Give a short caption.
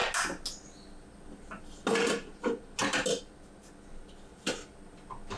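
Kitchenware being handled at a cupboard shelf.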